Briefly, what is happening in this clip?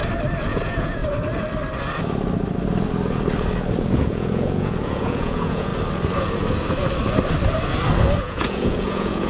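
Off-road bike ride on a rough trail, heard from the rider's camera: a continuous rumble and rattle of riding over the ground, with wind on the microphone and a wavering mid-pitched tone.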